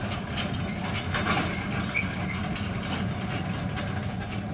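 Narrow-gauge tipping skip wagons clanking and knocking on the rails as they are moved under the clay excavator, over the excavator's steady machinery hum.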